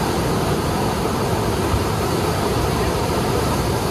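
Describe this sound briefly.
Steady rush of the Eisbach's standing river wave, white water churning over the step in the channel, with a few faint short knocks.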